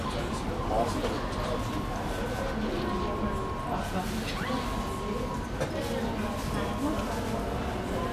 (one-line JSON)
{"title": "Yerevan, Arménie - Night ambiance", "date": "2018-09-07 20:00:00", "description": "Along the Zatar pizza restaurant, evening ambiance with clients quiet discussions and loud traffic on the nearby Tigran Mets avenue.", "latitude": "40.18", "longitude": "44.51", "altitude": "987", "timezone": "Asia/Yerevan"}